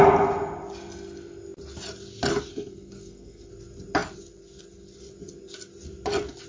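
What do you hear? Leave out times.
Chef's knife cutting raw venison on a wooden cutting board: irregular knocks of the blade against the board.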